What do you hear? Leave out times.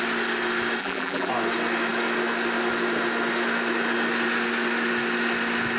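Two electric countertop blenders running at full speed, crushing phalsa berries in water into juice: a loud, steady motor hum with a whirring hiss.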